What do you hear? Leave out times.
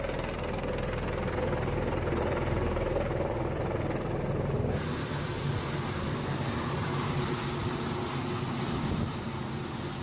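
Light turbine helicopter with a shrouded fan tail rotor.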